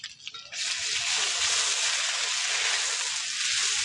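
Onion, tomato and spice paste frying in hot mustard oil in a metal kadai, stirred with a ladle: a steady sizzle that starts abruptly less than a second in.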